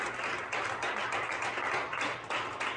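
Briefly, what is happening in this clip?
Congregation applauding: many hands clapping together.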